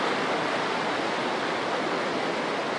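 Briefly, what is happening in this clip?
A river in flood: fast, muddy floodwater rushing past with a steady, loud sound.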